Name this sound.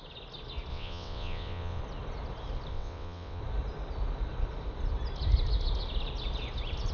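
birds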